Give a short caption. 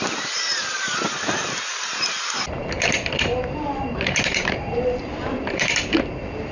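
Hand ratchet pipe threader worked on a steel pipe.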